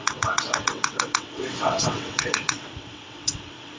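Rapid clicking of a computer mouse button: a quick run of about eight clicks, then three more after a short pause, each one incrementing a web-page counter.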